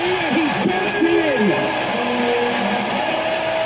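Televised basketball broadcast heard through a TV speaker: a commentator speaking over a steady arena crowd noise.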